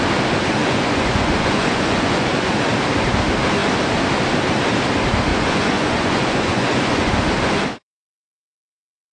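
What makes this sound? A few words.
water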